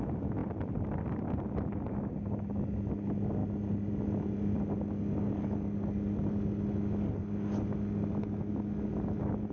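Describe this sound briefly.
Yamaha Aerox V2 scooter's single-cylinder engine and CVT running under way while riding, its CVT freshly cleaned, with heavy wind rushing over the microphone.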